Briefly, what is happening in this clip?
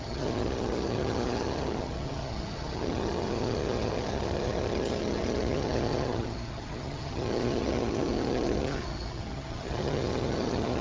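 Single-needle automatic quilting machine running over a steady low hum.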